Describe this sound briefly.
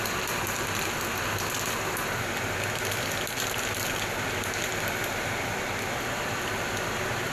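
Tomato sauce simmering in a frying pan with a steady sizzle and crackle, while frozen okra is tipped from a crinkling plastic bag into it.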